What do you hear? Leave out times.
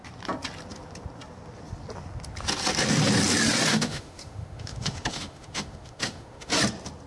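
Utility knife scraping through USG Durock cement backer board, with clicks and knocks as the board is handled.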